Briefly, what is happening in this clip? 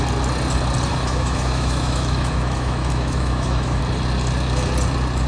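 Steady low hum under faint, scattered clicks of a drill team handling its rifles.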